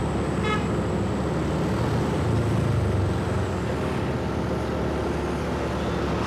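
Motorcycle riding in road traffic: steady engine and wind noise from the bike. A short horn toot sounds about half a second in, and the engine grows louder for a moment near the middle.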